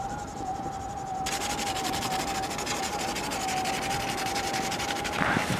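Red marker scratching and rubbing over a sheet of cardboard, over a steady high-pitched whine. Near the end, boots crunch in snow.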